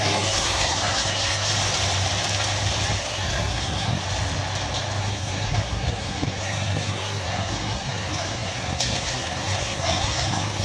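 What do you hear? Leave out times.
Diesel engines of hydraulic excavators running under load while they tear into a concrete building, with steady crunching and clattering of breaking concrete and debris.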